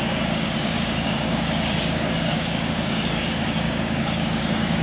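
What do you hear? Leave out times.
Pressure washer running with a steady motor drone, and the hiss of its spray lance washing down a car.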